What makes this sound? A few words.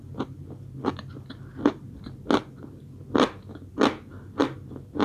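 chalk chewing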